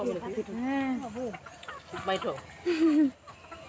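Chickens clucking, a string of short pitched calls.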